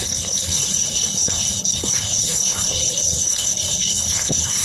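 Crickets chirring in a steady night chorus, high-pitched, with one band pulsing in a fast trill. Under it runs a low, irregular rumble, and there is a single sharp click about three and a half seconds in.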